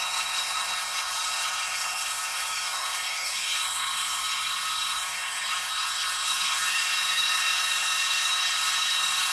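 Westminster World's Smallest Blower, a USB-powered mini fan with a straw taped onto its nozzle, running steadily: an even, high motor whine that holds one pitch.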